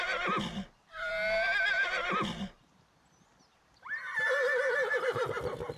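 Foals neighing: one high, quavering whinny trails off about a second in, a second whinny follows straight after, and after a short pause a lower-pitched neigh comes in about four seconds in.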